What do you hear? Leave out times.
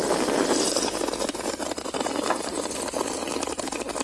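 A person slurping loudly from a small cup through pursed lips close to the microphone.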